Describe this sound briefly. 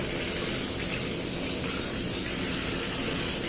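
Chicken pakoras deep-frying in hot oil, a steady sizzling hiss.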